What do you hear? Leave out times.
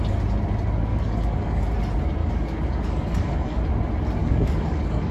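Scania K94UB city bus under way, heard from the rear of the saloon: its rear-mounted 9-litre Scania DC9 turbo diesel running steadily under road noise.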